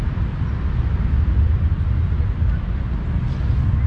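Steady, wavering low rumble with a faint hiss over it: outdoor background noise with no distinct event.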